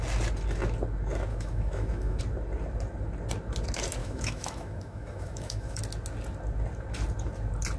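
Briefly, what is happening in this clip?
Crispy KFC fried chicken being torn apart and eaten close to the microphone: irregular crunches of the breading and chewing.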